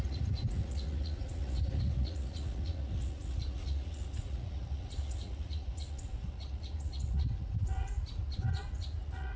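Small birds chirping in rapid, repeated short notes over a low rumble. Near the end, a lower pitched call sounds three times, a little under a second apart.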